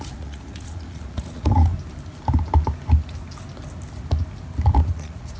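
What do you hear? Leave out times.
Akita dog gnawing on a deer bone.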